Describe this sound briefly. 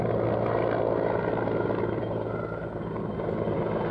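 Helicopter flying overhead with a water bucket slung beneath it: steady rotor and engine noise.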